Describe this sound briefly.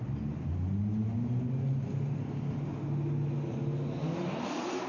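A car engine revving hard as it accelerates away, its pitch climbing through two long pulls.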